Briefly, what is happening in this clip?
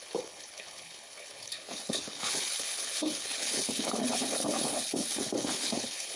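Spiced onion-tomato masala sizzling as it fries in oil in an aluminium pot, stirred with a spatula that scrapes and knocks against the pot.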